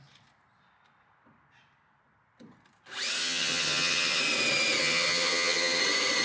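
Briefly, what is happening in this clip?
Power drill boring into a steel spreader plate for roll-cage mounting, run in two bursts.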